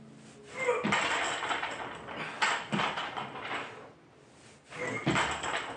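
Barbell loaded with bumper plates rattling and clanking through a hang clean, with a sharper clank about five seconds in as the bar is caught on the shoulders.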